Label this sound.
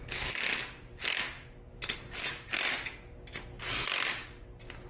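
impact driver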